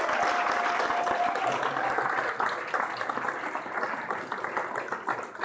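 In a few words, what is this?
applause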